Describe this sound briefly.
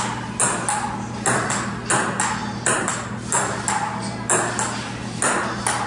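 Table tennis rally.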